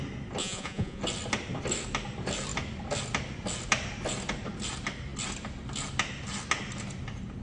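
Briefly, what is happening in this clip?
Ratchet wrench turning a bolt on a riding-mower deck spindle.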